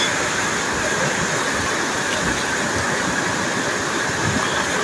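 Steady rushing of a waterfall, an even, unbroken wash of water noise.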